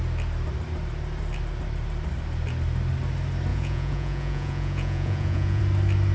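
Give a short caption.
Vauxhall Corsa engine held at raised revs, about 2,500 to 3,000 rpm, to bring it up to temperature after a new water pump and thermostat.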